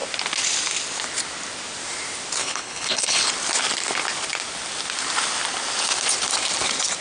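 Newspaper cage lining crinkling and crackling under pet rats moving about on it: scattered sharp rustles and clicks, sparse at first and busier from about two and a half seconds in.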